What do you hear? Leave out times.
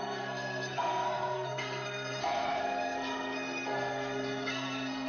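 Russian Orthodox church bells rung by hand, with the clappers pulled on ropes.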